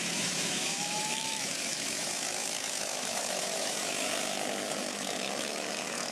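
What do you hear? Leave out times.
Several racing riding lawn mowers' small engines running hard at full throttle.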